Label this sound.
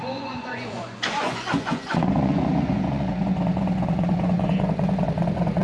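motorcycle engine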